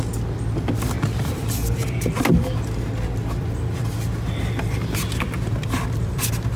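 Clicks and knocks of the evaporator core being pushed back into its plastic A/C housing under the dashboard, with one loud knock about two and a half seconds in, over a steady low hum.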